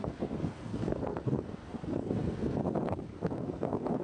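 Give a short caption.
Wind buffeting the microphone aboard a moving boat: a loud, uneven rush that swells and dips.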